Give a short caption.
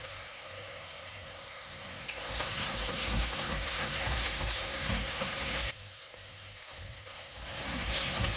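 Onion masala with garlic and ginger paste frying in oil in a stainless steel pot, sizzling steadily while a spoon stirs and scrapes through it. The stirring comes in several bouts, with quieter stretches of plain sizzling between them.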